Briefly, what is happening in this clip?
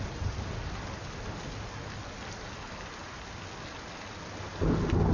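Steady heavy rain with thunder.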